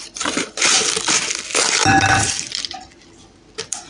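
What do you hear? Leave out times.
Plastic biscuit wrapper crinkling as sandwich biscuits are tipped out of the packet.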